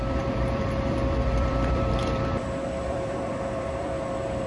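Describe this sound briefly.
Steady hum and whine of running boiler inducer fans, several fixed tones over a low rumble, with a few faint clicks of tools and metal parts being handled.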